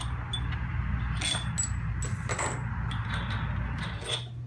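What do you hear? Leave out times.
Steel nuts and washers being taken off the threaded bolts of a clamping fixture and set down on a wooden board. They make irregular sharp metallic clinks.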